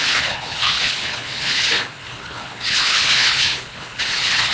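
Hand float swished lightly over wet, freshly placed concrete: about four scraping strokes, each about a second long with short pauses between, as the surface is floated smooth.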